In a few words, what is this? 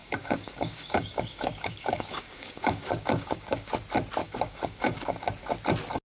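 metal tool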